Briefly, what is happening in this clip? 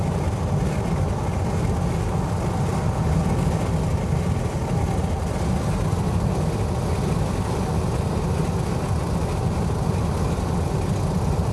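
Steady road and engine noise of a car cruising at highway speed, heard from inside the cabin as an even low rumble.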